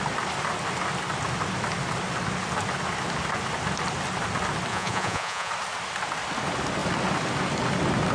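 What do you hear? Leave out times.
Thunderstorm with steady rain falling throughout.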